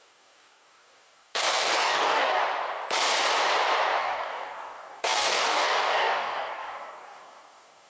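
Three slow, aimed shots from a 9mm pistol, about a second and a half and then two seconds apart, each followed by a long echoing tail.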